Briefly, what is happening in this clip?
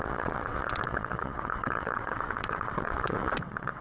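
Aerial fireworks shells bursting overhead: a string of sharp cracks at irregular intervals.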